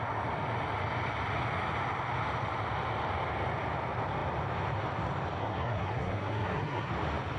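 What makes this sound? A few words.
jet engine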